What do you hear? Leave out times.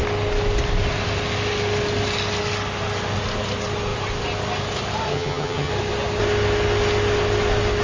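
Heavy construction machinery engine running steadily, with people talking over it.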